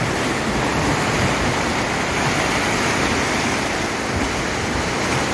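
Sea surf breaking and washing over a rocky shore, a steady rushing noise. The sound cuts out for a split second just after the start.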